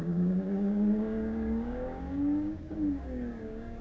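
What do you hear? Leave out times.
A car engine accelerating hard.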